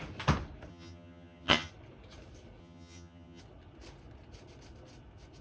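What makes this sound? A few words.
spice shaker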